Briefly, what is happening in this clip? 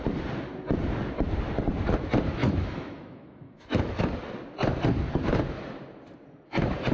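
Rapid gunfire from several shooters firing rifles and pistols at once.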